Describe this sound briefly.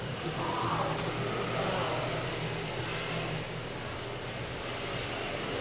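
Several 2WD radio-controlled drift cars running around an indoor track, their electric motors whirring and tyres sliding on the smooth floor as a steady, even noise.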